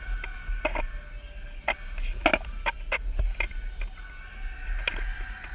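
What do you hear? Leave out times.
Freestyle skateboard on concrete: the wheels rolling with a low rumble, and sharp, irregular clacks as the board and wheels strike the ground during tricks.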